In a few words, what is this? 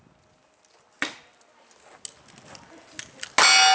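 steel target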